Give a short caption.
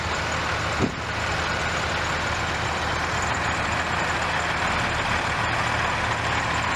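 International 9400i dump truck's Caterpillar C15 turbo diesel running steadily.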